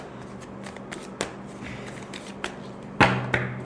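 A deck of tarot cards being shuffled by hand: a run of light card taps and clicks, with a louder slap of the cards a little after three seconds in.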